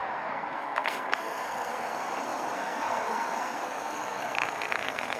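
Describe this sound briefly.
Street traffic.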